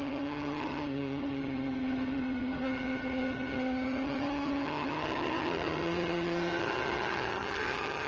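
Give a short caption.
Superbike engine at racing speed, heard from an onboard camera on the bike: the engine note climbs and falls several times with the throttle through the corners, over a constant rush of wind and road noise.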